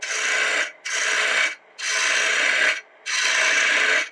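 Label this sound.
wood lathe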